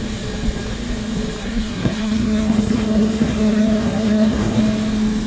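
Steady machine hum of an open refrigerated display case, with a higher tone joining in about halfway through and fading near the end.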